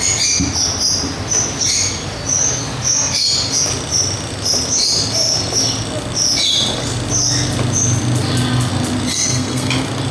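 Irregular high-pitched chirps, a few a second, some falling in pitch, over a low hum that grows stronger about six and a half seconds in.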